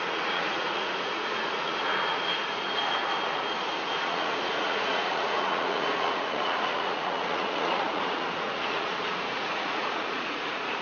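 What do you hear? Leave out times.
Bombardier CRJ-702's twin rear-mounted General Electric CF34 turbofans at takeoff thrust through the takeoff roll, rotation and lift-off: a steady jet roar with a faint high whine that slowly drops in pitch.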